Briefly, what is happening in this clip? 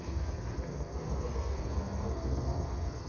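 Insects, most likely crickets, trilling in a steady high-pitched chorus, with a low rumble underneath.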